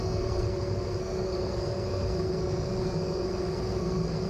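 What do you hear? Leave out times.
Cockpit noise of an A-10 Thunderbolt II: its twin TF34 turbofan engines and airflow as a steady drone with a constant whine over a low rumble.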